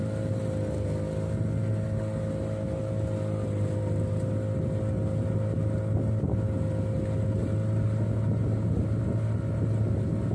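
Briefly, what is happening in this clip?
Boat's outboard motor throttling up.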